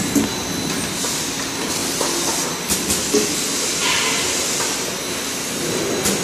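Automatic labeling machine running: a steady mechanical whir and hiss, broken by a few sharp clicks.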